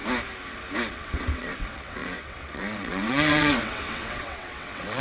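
Suzuki RM144 two-stroke motocross engine under riding throttle. Two quick blips near the start, then a longer rev that rises and falls back about three seconds in, and it climbs again at the end. A few dull thumps come between one and two seconds in.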